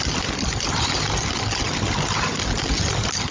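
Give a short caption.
Electric-assist bike riding along a snow-covered trail: a steady low rumble of tyres over snow and wind on the handlebar-mounted microphone, with frequent small knocks and rattles from the bike.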